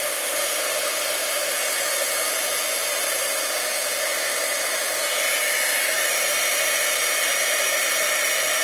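Handheld embossing heat gun blowing steadily, its hot air melting embossing powder on a stamped card; the tone shifts slightly about halfway through.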